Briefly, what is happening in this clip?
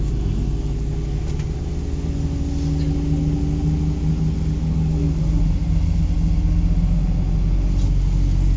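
MAZ 203 city bus driving, heard from inside: the engine hum rises and falls with speed.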